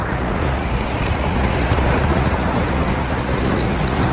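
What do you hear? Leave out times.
Wind rushing over an action camera's microphone as a Giant Trance mountain bike rolls fast along a wet concrete road, with tyre hiss and scattered light clicks.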